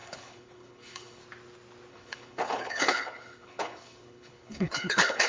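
Glass jars and bottles clinking and knocking together as they are lifted off a crowded pantry shelf. The clinks come in two bunches, about three seconds in and near the end, a few ringing briefly.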